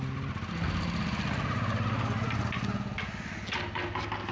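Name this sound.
vehicle engine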